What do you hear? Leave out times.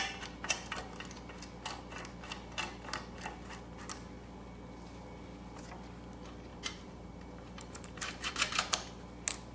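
Light plastic clicks and taps as a snowblower engine's plastic carburetor cover is handled and fitted back into place, in two scattered flurries with a lone click between, over a faint steady hum.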